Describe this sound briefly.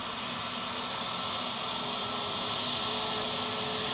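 Turbofan engines of a twin-engine jet airliner running at taxi power, a steady rushing whine with a high tone.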